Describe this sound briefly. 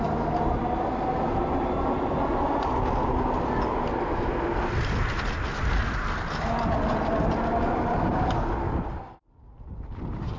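Wind buffeting the microphone and tyre noise from a Himiway electric bike riding along a paved road. Over the rumble runs the hub motor's whine, which rises and falls in pitch as the speed changes.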